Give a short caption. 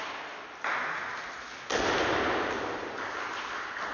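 Table tennis rally.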